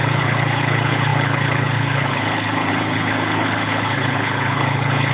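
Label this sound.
motorcycle engine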